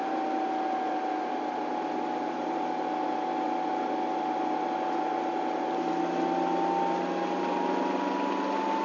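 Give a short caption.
1974 MG Midget's 1275 cc A-series four-cylinder engine running as the car is driven, its note slowly rising in pitch.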